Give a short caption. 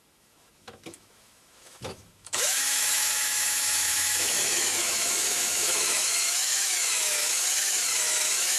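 Cordless battery drill, mounted on the lathe's tool post, drilling a hole into an aluminium die holder.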